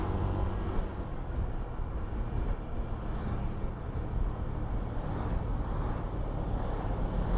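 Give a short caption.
Bus engine running steadily under load with road noise, with a few short horn toots.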